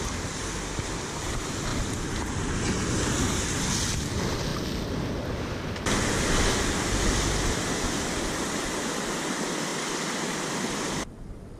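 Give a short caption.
Sea surf breaking and washing over shore rocks, mixed with wind buffeting the microphone.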